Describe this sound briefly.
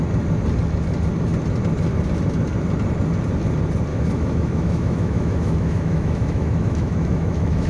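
Diesel locomotive engine running steadily under power at a high throttle notch, a constant low drone.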